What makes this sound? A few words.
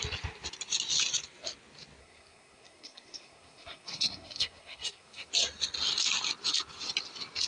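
rustling vegetation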